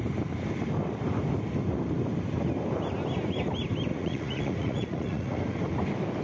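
Wind buffeting the microphone in a steady low rumble. About two and a half seconds in there is a quick run of about eight short high chirps from a bird.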